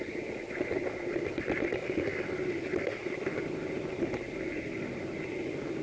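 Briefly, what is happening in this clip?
H0 model locomotive running along the track with the camera on board.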